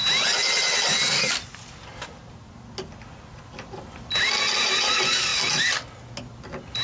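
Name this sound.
drill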